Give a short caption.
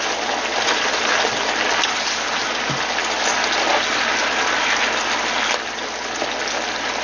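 Soy glaze bubbling and sizzling in a nonstick skillet around pieces of fried chicken breast, a steady crackling hiss as the sauce reduces. A few light clicks come as the chicken is moved with plastic tongs.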